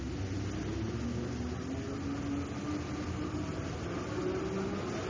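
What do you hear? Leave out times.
Street traffic.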